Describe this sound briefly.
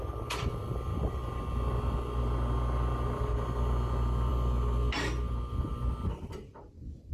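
Bendpak LR-60P low-rise car lift's electric hydraulic power unit running steadily while it raises a car to full height.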